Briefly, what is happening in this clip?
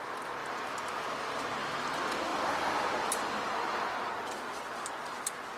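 A handful of sharp metallic clicks as pliers work the parking-brake cable and lever on a rear disc-brake caliper.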